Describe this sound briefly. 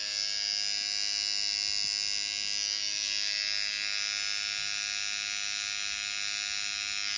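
Tattoo machine running with a steady electric hum as the needle works ink into skin.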